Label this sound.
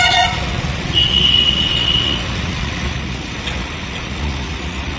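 road traffic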